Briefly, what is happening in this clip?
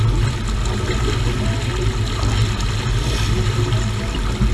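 Water rushing along the hull of a J-35 sailboat moving under sail, over a steady low rumble.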